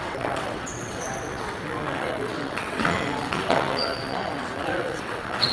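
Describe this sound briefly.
Table tennis balls clicking off paddles and tables, scattered and irregular, several hits ringing with a short high ping, over a background murmur of voices.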